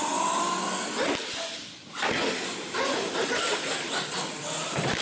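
Radio-controlled monster truck driving on a concrete floor: a motor whine rising slightly in the first second over steady tyre and drivetrain noise, with a few short knocks later on.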